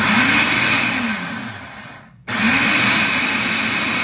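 Electric food processor pulsed twice, chopping basil pesto with Parmesan: each pulse starts abruptly, the motor whirs up and then winds down, and the second pulse comes about two and a half seconds in.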